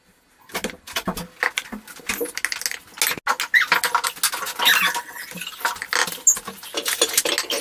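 A wooden spatula scraping and tapping against a ceramic plate while scooping cooked barkoukech (large couscous pearls). It makes a quick, irregular run of scrapes and clicks that starts about half a second in.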